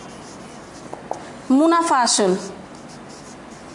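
A marker pen writing on a whiteboard: soft, steady strokes with a couple of small taps about a second in. A short spoken word breaks in about halfway through and is the loudest sound.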